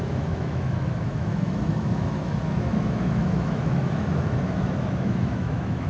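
Road traffic: motor scooters and cars passing close by, a steady blend of engine noise and tyre noise.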